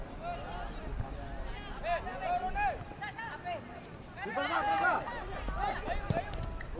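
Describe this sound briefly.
Youth football players and spectators shouting across an open pitch.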